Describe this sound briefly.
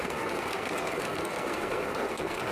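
Heavy storm rain falling steadily: a dense, even rush of drops that never lets up.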